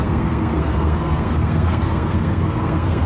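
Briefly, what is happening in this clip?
Steady low machine hum of store ambience.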